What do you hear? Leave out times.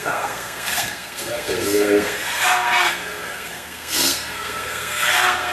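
Corded electric hair clippers running with a steady buzz as they are worked through hair. Short murmurs of voice come over the top now and then.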